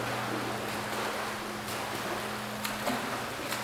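Water splashing from a swimmer's freestyle arm strokes in an indoor pool, with a steady low hum underneath.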